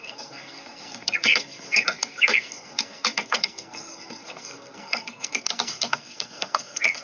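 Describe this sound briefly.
Small birds chirping in quick repeated trains of high notes, over the occasional clack of a spatula stirring tomato masala in a pan.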